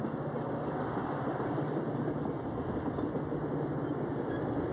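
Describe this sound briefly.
Metra bilevel commuter cars rolling past close by, a steady rumble of wheels on the rails.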